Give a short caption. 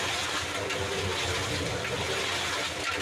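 Small portable concrete mixer running, its drum turning with a steady motor hum while the wet concrete mix tumbles and sloshes inside.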